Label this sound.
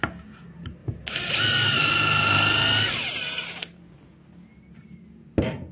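power drill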